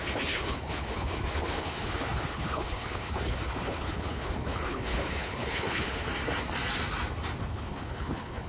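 Water spraying from a hose over a car's bodywork, the hiss swelling and fading in several bursts over a steady low rumble.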